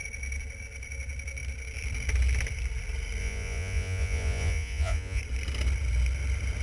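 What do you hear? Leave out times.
Snowmobile engine running under load while the sled travels through deep snow, its sound swelling and easing with the throttle and a few sharp knocks from the sled over bumps.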